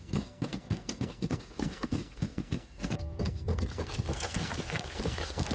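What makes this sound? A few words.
digging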